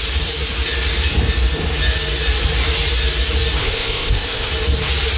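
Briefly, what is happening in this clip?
Steam locomotive heard from inside its cab: a loud steam hiss over a steady hum and low rumble.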